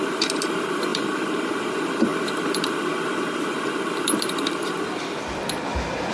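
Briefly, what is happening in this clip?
Chopsticks and a serving spoon clinking and tapping against glass bowls as salad is served, in many short, light clicks over a steady low hum.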